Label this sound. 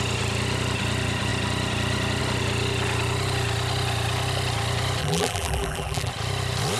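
motorcycle engine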